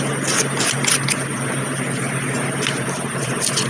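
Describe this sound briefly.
A knife whittling a fresh green branch: irregular sharp clicks and short scrapes as the blade shaves off bark and wood.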